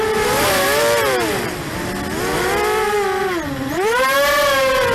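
Vortex 250 Pro racing quadcopter's four brushless motors and propellers whining, heard from its onboard camera. The pitch holds steady, falls and splits into several tones about a second in as the throttle changes through a turn, climbs, dips sharply again about three and a half seconds in, then rises back.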